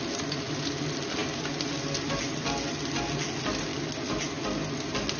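Shrimp-stuffed tofu (tahu walik) sizzling steadily with fine crackles as it shallow-fries in a little oil in a nonstick pan over low to medium heat. The crust has gone fairly dry and crisp, and the pieces are nearly done.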